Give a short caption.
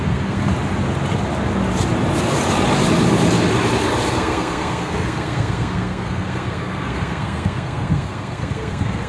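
Road traffic.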